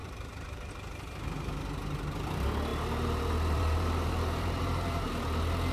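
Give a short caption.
Diesel dump truck engine idling.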